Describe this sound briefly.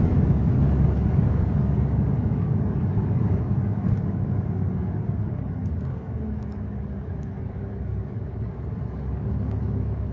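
Caterpillar C13 diesel of a NABI 40-SFW transit bus, heard from the rear seats inside the bus. It runs at a steady hum.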